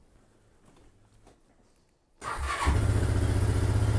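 Honda ATV engine cold-started on a lithium battery chilled to about minus 20: a brief crank about two and a half seconds in, then it catches almost at once and runs steadily.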